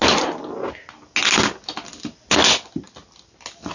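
Short plastic clicks and clatters from a B-Daman toy marble shooter being handled on a plastic tray: about four brief bursts with quiet gaps between.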